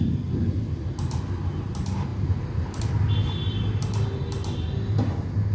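Light clicks of keys being pressed, about eight scattered irregularly, some in quick pairs, over a steady low hum. A brief faint high-pitched tone sounds a little after two and a half seconds in.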